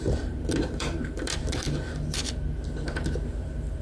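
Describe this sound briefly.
Handling noise.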